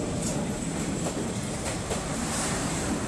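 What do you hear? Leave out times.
Diesel-hauled passenger train passing very close.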